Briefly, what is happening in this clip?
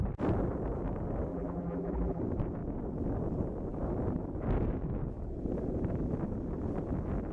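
Wind buffeting the microphone.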